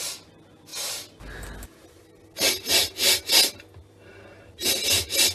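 A man sniffing with his head inside a washing machine drum, smelling the freshly cleaned drum. Short sniffs come one by one, then a quick run of three in the middle and another pair near the end.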